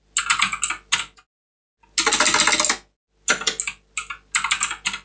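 Computer keyboard typing in short bursts of keystrokes, with a fast run of keys about two seconds in.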